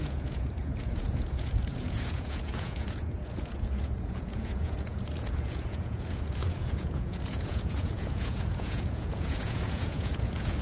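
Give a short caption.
Footsteps crunching and rustling through dry needle litter and undergrowth on a forest floor, irregular crackles over a steady low rumble on the microphone.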